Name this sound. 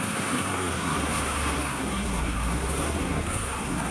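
dump truck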